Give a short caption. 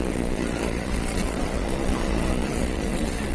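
An empty freight train of grain hopper wagons rolling past close by: a steady rumble and rattle, with frequent sharp clicks and clanks from the wheels and couplings.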